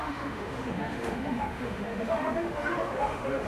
福和大戲院, Yonghe Dist., New Taipei City - Old community building
Old community building, Stop theater operations, Sony ECM-MS907, Sony Hi-MD MZ-RH1
Yonghe District, New Taipei City, Taiwan, 15 February 2012